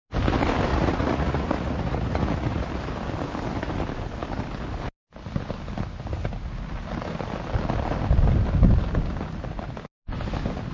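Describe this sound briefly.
Rain pattering on a tarp with a wood fire crackling and popping in a folding fire stand. The sound is broken by three brief dropouts.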